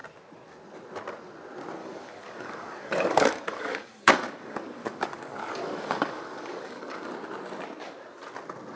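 Skateboard wheels rolling on pavement, with a loud half-second burst of board noise about three seconds in, then one sharp crack of the board hitting the ground just after four seconds, the loudest sound, before it rolls on steadily.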